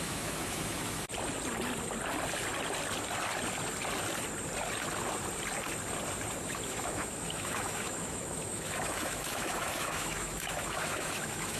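Wading through shallow river water: legs sloshing and splashing in irregular surges, one stride after another, over a steady rush of water, with a thin steady high tone behind it.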